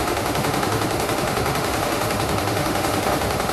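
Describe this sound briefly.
CNY E900 portable computerised embroidery machine stitching a test design: a fast, steady needle clatter.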